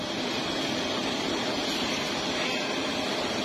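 Steady machinery noise of a running poultry processing line: the overhead shackle conveyor and processing machines giving an even, unbroken whir and hiss.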